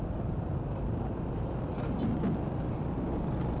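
A motorbike riding along a city street, heard from the rider's own bike: a steady low rumble of engine and road noise.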